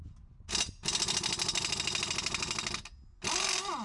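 Harbor Freight Earthquake XT (EQ12XT) air impact wrench hammering on a rusted lug nut. A short burst, then about two seconds of rapid, steady hammering, then a second burst near the end whose pitch falls as the tool spins down.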